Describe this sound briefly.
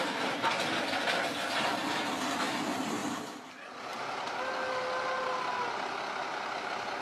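Terex mobile crane's engine running as it drives up a low-bed trailer's ramp, under a steady noisy hiss.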